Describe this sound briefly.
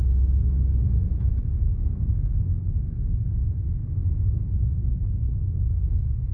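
Steady low rumble of engine and road noise inside the cabin of a moving Honda N-WGN.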